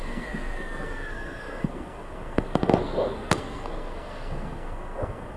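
Fireworks: a whistling firework whose tone falls slightly in pitch over about two seconds, followed by several sharp cracks and pops a second or so later.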